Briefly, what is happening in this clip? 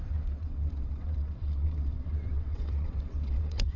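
Bicycle riding slowly over a paved path: a steady, fluttering low rumble of wind on the camera microphone and tyre and frame vibration.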